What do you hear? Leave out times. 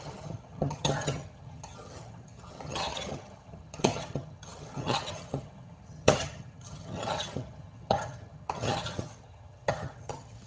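A big steel fork stirring stiff, crumbly maize meal in a stainless steel pot.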